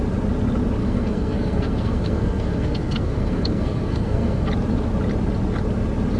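A person chewing a mouthful of sub sandwich, with faint scattered clicks of the chewing over a steady low hum in a car cabin.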